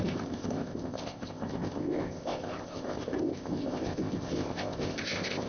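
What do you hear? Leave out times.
Homing pigeons cooing.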